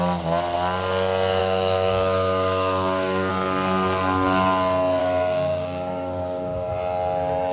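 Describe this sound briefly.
Large-scale radio-controlled aerobatic model plane's engine and propeller, the pitch swinging up and down over and over as the throttle is worked while the plane hangs in a hover just above the ground.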